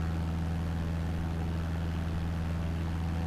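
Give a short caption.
Engine running at a steady speed with a constant droning hum.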